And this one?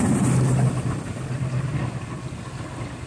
Sound effects > Animals
Water Birds - Aviary Ambience; Stream, Lesser Flamingos, Waldrapp Ibis Wing Flaps
Recorded with an LG Stylus 2022 at Chehaw Animal Park on January 13. I recorded red-ruffed lemurs the same day. Waldrapp ibis wing flapping at 0:22 timestamp.
aviary, bird, birds, flamingo, flap, ibis, lesser-flamingo, northern-bald-ibis, stream, wing, zoo